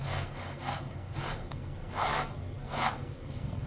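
Cloth rag rubbed over wet acrylic paint on a painted panel to lift paint off. It makes a series of faint, short rubbing strokes, about two a second, that stop shortly before the end.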